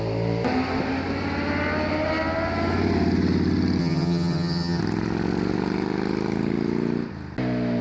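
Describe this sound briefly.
Motorcycle engines revving hard as the bikes are ridden through a hairpin bend.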